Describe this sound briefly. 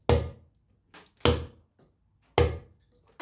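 Round carving mallet striking a letter-cutting chisel into stone as Roman numerals are cut.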